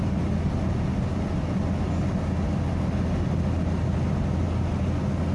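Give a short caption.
Car driving at a steady speed, heard from inside the cabin: an even, unbroken low drone of engine and road noise.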